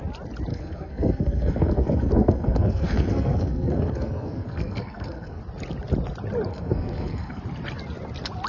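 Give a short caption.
Wind buffeting the microphone over water moving and splashing at the surface.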